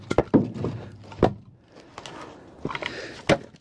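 Split locust firewood knocking together as pieces are pulled off a pickup's bed and stacked. About six sharp wooden knocks, the loudest about one and a half seconds in and near the end.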